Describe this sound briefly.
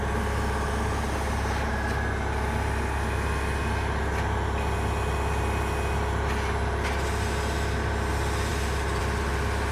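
Laser cutter running, a steady mechanical hum with a thin constant whine over it.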